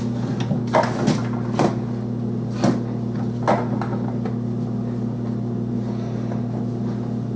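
Five sharp knocks and clicks from rummaging through a kitchen cupboard for a spice container, all within the first four seconds, over a steady low hum.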